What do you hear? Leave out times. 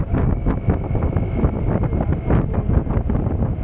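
Wind rushing over the microphone of a moving motorcycle, with the engine running underneath. It is a steady, dense rumble with no breaks.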